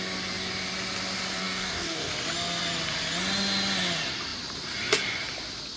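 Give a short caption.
Small foam RC seaplane's motor and propeller humming steadily as it taxis on the water.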